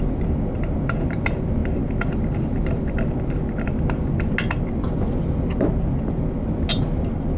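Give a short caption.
Scattered small clicks and clinks of a screwdriver and metal parts against a Bausch & Lomb StereoZoom 7 microscope housing as its screws are driven back in, a few of them sharper, over a steady low hum.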